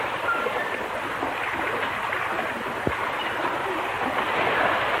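Steady hiss of rain, with a brief low thud about two and a half seconds in.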